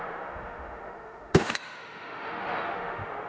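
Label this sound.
steel gong target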